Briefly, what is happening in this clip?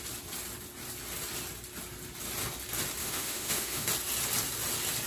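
Thin clear plastic cap crinkling and rustling as hands pull and stretch it over a dye-covered head, an irregular run of small crackles.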